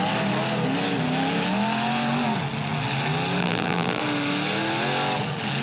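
Several demolition derby cars' engines revving up and down together as the cars maneuver and spin their tires in the dirt, with the pitch rising and falling throughout.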